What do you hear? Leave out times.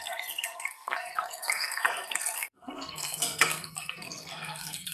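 Small whole potatoes deep-frying in hot oil in an aluminium kadhai, sizzling and crackling as they brown to golden.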